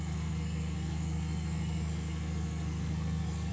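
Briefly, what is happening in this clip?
Jeep Cherokee XJ engine running steadily in gear, spinning the transfer case output shaft, while an angle grinder cuts into the spinning steel shaft.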